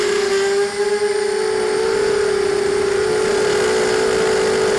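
QAV250 racing miniquad's brushless motors and propellers whining loudly in flight, picked up by the onboard camera on the frame, with air rushing over the microphone. A steady high hum that drops out briefly twice in the first second and a half and wavers slightly in pitch.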